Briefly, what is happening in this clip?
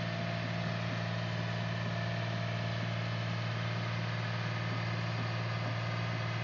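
Bulldozer's diesel engine running at a steady speed: a constant, unchanging low drone.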